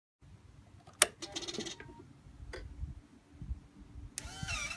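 Two sharp clicks with a low rumble, then near the end the Triumph Speedmaster's air-cooled parallel-twin engine is cranked with a wavering whine and catches.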